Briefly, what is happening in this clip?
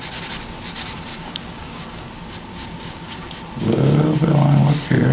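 Black felt-tip marker scratching across a large paper drawing pad in short strokes.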